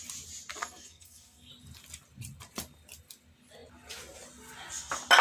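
Hands kneading soft, still-loose dough in a glass bowl: quiet handling noise with scattered light taps against the glass. Near the end comes a louder clink of a dish against the bowl that rings briefly.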